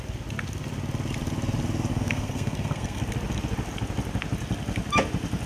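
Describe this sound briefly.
A small step-through motorcycle engine running as the bike rides over a rough dirt track, getting slowly louder as it comes closer, with a few sharp knocks.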